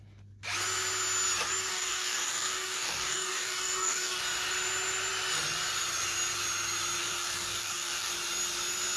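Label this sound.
power tool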